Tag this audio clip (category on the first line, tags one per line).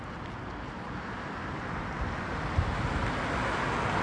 Sound effects > Vehicles
car
vehicle